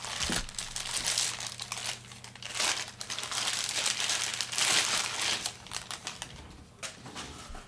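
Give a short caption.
Clear plastic wrapping crinkling and rustling as a small LED light is pulled out of it by hand.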